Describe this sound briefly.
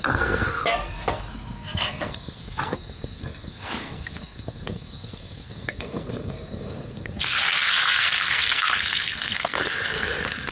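Liquid hitting hot rendered steak fat in a small metal cup over a wood fire.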